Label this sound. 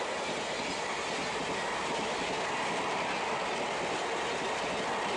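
train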